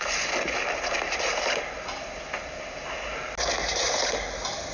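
Rustling and crackling in two bursts: a longer stretch with small clicks over the first couple of seconds, then a shorter, brighter burst a little past the middle.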